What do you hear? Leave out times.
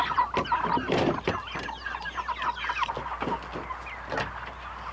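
Chickens clucking inside plastic transport crates.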